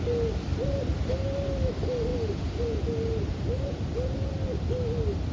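Marker squeaking on a whiteboard as a line of maths is written: a quick series of about ten short, arched squeaks of one pitch, one for each pen stroke.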